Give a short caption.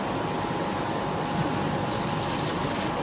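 Laser cutting machine running while it cuts car-mat material: a steady mechanical whir with a constant whine.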